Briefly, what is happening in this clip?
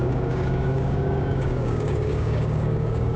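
2011 New Flyer D60LFR articulated bus with a Cummins ISL diesel and Allison automatic transmission, running, heard from inside the bus: a steady low drone with higher tones that drift slightly up and down in pitch.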